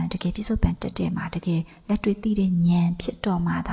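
Only speech: a woman talking steadily into a microphone in a dhamma talk, with brief pauses between phrases.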